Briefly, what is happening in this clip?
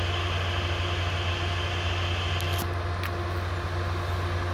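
Caltrain diesel push-pull commuter train standing at the platform, idling with a loud, steady low drone and a faint steady hum.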